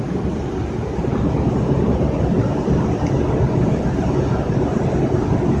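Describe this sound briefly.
Steady low rumble with a hiss over it, like street or vehicle background noise.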